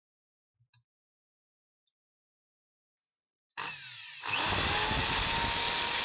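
Bench drill press switched on about three and a half seconds in, its motor whining up to speed, then the bit drilling into a wooden block with a loud, steady noise.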